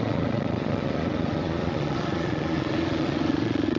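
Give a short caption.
Dual-sport motorcycle engine running steadily under way, its pitch rising and dipping slightly with the throttle.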